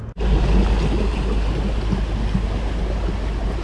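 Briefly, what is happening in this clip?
A motor cruiser passing on the river.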